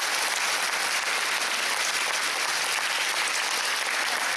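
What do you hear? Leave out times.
Concert audience applauding, a steady, sustained applause.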